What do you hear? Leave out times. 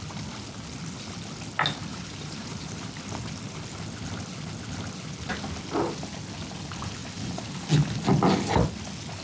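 Steady low sizzle of fish deep-frying in a pot of oil, with scattered knocks and clicks of kitchen handling.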